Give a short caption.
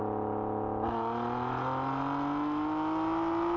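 Nissan Maxima's V6 exhaust heard right at the tailpipe during a full-throttle pull through the gears.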